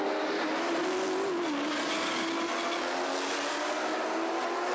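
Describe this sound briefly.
Stock car doing a burnout: its engine held at high revs while the tires spin on the pavement. The engine note wavers slowly up and down over a steady rush of tire noise.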